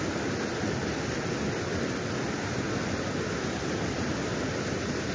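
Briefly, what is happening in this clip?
Floodwater rushing steadily over a dam embankment, a constant even roar of pouring water.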